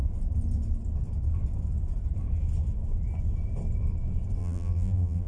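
MAN Lion's City Ü bus driving along, heard from inside the passenger cabin: a steady, loud low rumble of engine and road noise.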